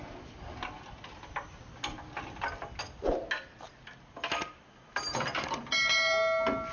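Steel loading ramps of a lowboy trailer clanking and rattling as they are lifted by hand, with a loud metal clang a little past five and a half seconds in that rings like a bell and fades over about a second and a half.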